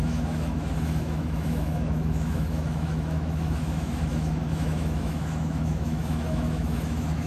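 A steady low machine hum with a light hiss, unchanging throughout.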